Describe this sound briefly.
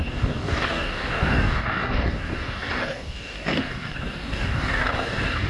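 Mountain bike descending a dry dirt trail at speed: wind on the microphone and the tyres rolling over dirt, with a few sharp knocks and rattles from the bike over bumps.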